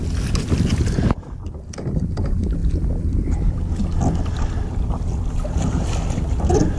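Wind rumbling on the microphone over water sloshing against the side of a paddleboard, with scattered small knocks and splashes as a hooked black drum is handled at the board's edge.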